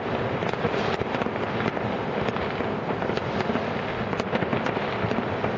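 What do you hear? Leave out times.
Fireworks and firecrackers going off in a dense, continuous crackle of many bangs and pops.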